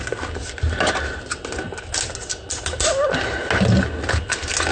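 Irregular clicks and taps from fingers handling a cardboard trading-card box with a plastic window, working at its top flap.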